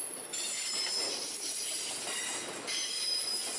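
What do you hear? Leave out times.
BNSF intermodal train of trailers on flatcars rolling past, wheels rumbling on the rails while the flanges squeal in high, thin tones.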